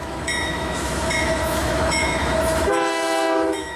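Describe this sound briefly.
Union Pacific freight train's diesel locomotive horn sounding several blasts.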